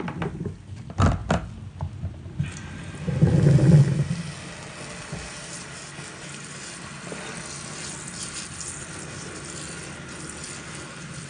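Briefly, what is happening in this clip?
Soapy foam sponge squelching and crackling as hands squeeze it.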